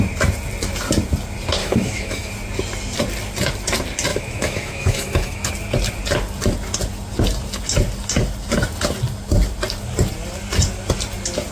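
Hand utensil stirring thick semolina batter in a stainless steel mixing bowl: irregular clinks and knocks against the metal, several a second, with soft scraping between them.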